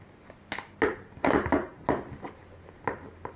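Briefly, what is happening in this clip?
Hands handling small parts.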